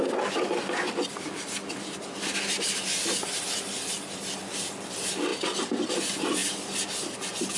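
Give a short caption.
Paper towel wiping finish into the inside of a cherry bowl, making irregular rubbing and swishing strokes.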